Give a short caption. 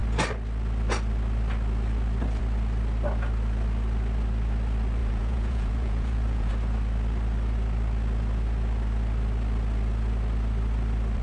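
An engine idling steadily, a low even hum.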